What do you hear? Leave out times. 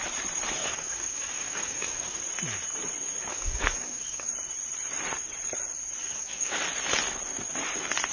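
Steady high-pitched drone of insects in riverside vegetation, unbroken throughout.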